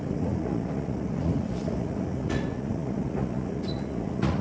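Steady low rumble of kitchen room noise, with a few faint clinks and light knocks of utensils or dishes being handled, one with a brief ring near the end.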